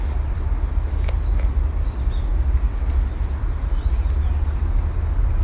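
A low rumble of wind on the microphone, with a few faint, short bird chirps now and then.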